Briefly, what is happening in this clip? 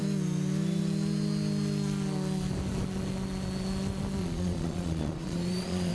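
Quadcopter's electric motors and propellers droning loudly, heard from the camera on board.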